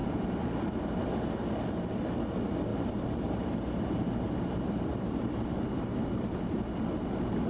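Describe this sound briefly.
Steady engine and tyre noise of a vehicle driving along a snow-covered road, heard from inside the cab.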